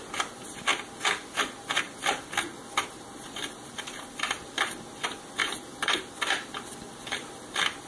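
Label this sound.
bolt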